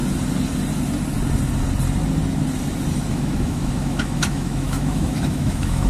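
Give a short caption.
JCB 3DX backhoe loader's diesel engine running steadily while its backhoe arm digs soil.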